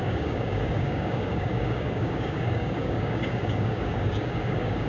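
Steady low hum in the background, with a few faint light clicks in the second half as the expansion pipe is worked into place on the cylinder.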